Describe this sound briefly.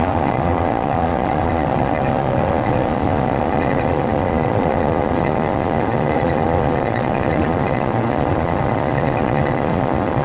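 GM TDH-5303 transit bus's two-stroke Detroit Diesel engine running while the bus is under way.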